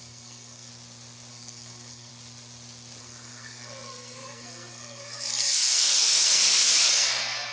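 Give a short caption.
Steady electrical hum of an energised high-voltage substation.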